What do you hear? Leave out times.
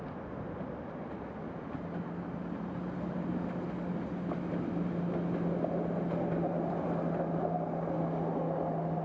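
A coupled pair of Tatra T3 trams passing by.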